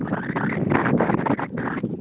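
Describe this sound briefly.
Wind rumbling on the microphone, with crackling steps and handling noise on stony ground.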